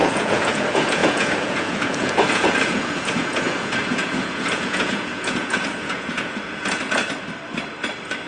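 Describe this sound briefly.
Train rolling past on the rails, its wheels clicking and clattering over the rail joints.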